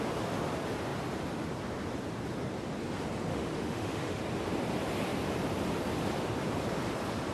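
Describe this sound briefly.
Storm surf on the Black Sea breaking and washing up a pebble beach, a continuous rushing noise.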